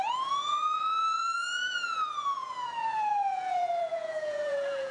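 Loud police siren wailing from a motorcycle escort: one long rise in pitch over about two seconds, then a slow fall.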